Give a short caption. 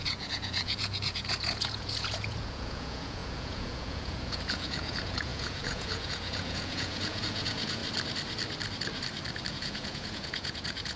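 A pug panting rapidly while it stands and lies in shallow trickling water.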